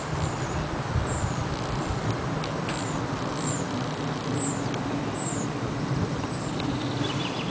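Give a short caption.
Steady low rumble of a summer-bobsleigh sled being hauled uphill along its rail by the cable. Over it a small bird repeats short, high, falling chirps.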